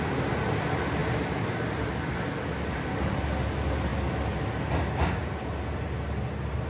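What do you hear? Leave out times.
KiHa 125 diesel railcar engine and wheels running as the two-car train pulls out of the station and moves away, the low engine hum and rolling noise slowly fading.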